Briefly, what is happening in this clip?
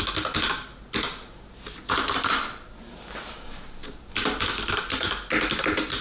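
Typing on a Ducky Shine 3 TKL mechanical keyboard with tactile Cherry MX Brown switches.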